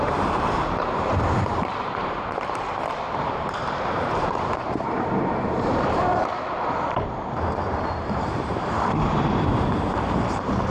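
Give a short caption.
Ice hockey game sound: skate blades scraping and carving on the ice, with scattered sharp knocks of sticks and puck against the ice and net.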